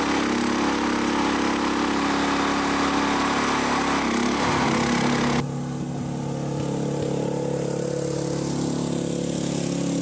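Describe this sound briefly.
Tracked mini dumper's small engine running steadily.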